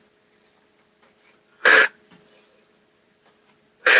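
A woman's short, sharp breaths out, twice, about two seconds apart, in time with her knee lifts.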